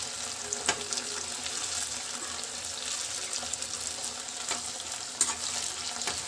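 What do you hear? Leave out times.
Sliced onions sizzling in hot oil in a pan, a steady frying hiss, while a metal spatula stirs them with scattered scrapes and taps against the pan.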